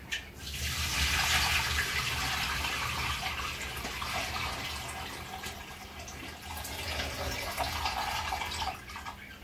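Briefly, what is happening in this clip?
Starchy rinse water being poured off shredded raw potatoes through a sieve into a sink.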